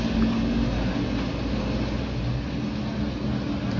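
Steady low background hum and rumble with faint hiss, with no distinct sounds standing out.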